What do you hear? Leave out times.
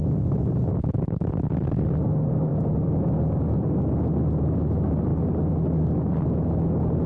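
Biplane in a spin: its engine's steady low drone under a heavy rush of wind buffeting the microphone, with a couple of brief dips in the wind noise.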